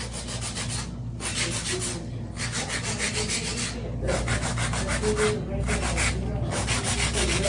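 Hand nail file rasping across acrylic nails in quick back-and-forth strokes, shaping them. The filing comes in runs of about a second with short pauses between.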